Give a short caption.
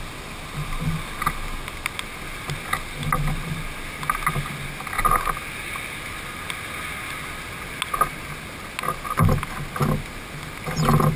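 A sparrow moving about a wooden feeder box: irregular sharp clicks and hollow knocks on the wood as it hops, grips and pecks at a fat ball in a net, close to the microphone.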